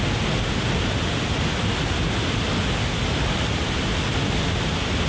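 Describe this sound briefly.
Waterfall: water pouring over a rock ledge, a steady, unbroken rush that does not change.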